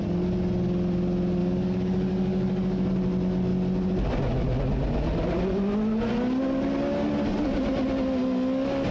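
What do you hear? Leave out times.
Skoda Fabia Super1600 rallycross car's 1.6-litre four-cylinder engine, heard from inside the cockpit. It revs up and is held at steady high revs.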